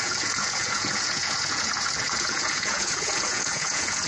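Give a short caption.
Water jetting from a PVC pipe into a shallow pool.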